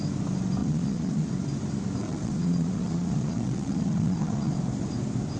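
A miniature railway train running along its track, with a steady low mechanical hum that swells slightly partway through.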